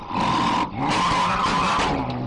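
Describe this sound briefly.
An angry cat growling low, broken by about five loud hisses.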